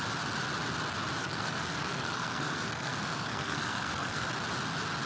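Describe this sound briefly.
Storm wind and heavy breaking surf picked up by an outdoor pier camera's microphone: a loud, steady rush of noise with no letup.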